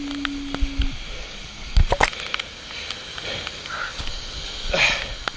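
Heavy rain falling on wet pavement as a steady hiss, with a runner's sharp breath near the end. Two loud knocks about two seconds in from the camera being handled.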